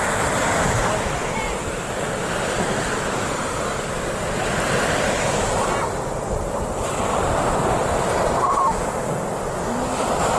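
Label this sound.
ocean waves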